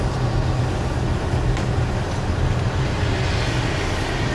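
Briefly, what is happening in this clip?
Car cabin noise while driving slowly: a steady low engine and road rumble heard from inside the car.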